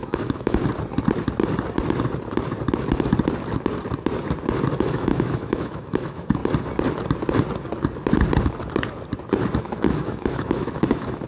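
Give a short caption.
Fireworks display.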